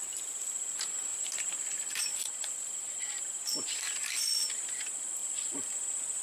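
Insects chirring in one steady, unbroken high tone, with a few scattered sharp clicks and a short louder burst of noise about four seconds in.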